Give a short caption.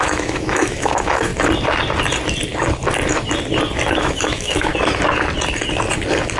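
Close-miked chewing of a spicy chicken wrap with lettuce, mouth closed: a dense, irregular run of short crunches and wet clicks.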